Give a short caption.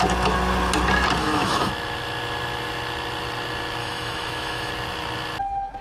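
A VCR taking in and starting a videotape.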